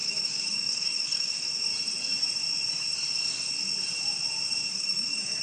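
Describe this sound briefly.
Steady high-pitched insect chorus holding two unchanging tones.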